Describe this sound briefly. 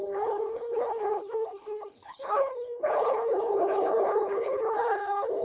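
A pack of foxhounds baying together, several long howling calls overlapping one another.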